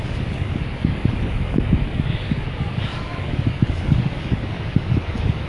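Wind rumbling on the microphone, with scattered soft thumps and rustles as a handheld camera is carried through leafy woodland undergrowth.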